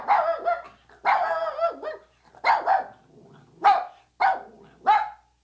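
A dog barking: about seven drawn-out, pitched barks, the first few longer and the last three short and sharp.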